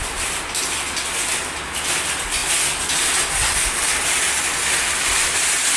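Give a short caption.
Plastic wrapping crinkling and rustling as a small amplifier is lifted out of its cardboard box and unwrapped, with a few dull knocks of the box and unit being handled.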